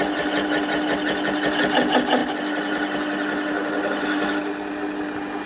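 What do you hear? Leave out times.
Small metal lathe turning a flywheel disc while the cutting tool takes a cut across its rim, with a steady hum and a fast, regular pulsing in the cutting noise. The pulsing comes from one remaining flat spot on the rim, which makes the cut still slightly interrupted.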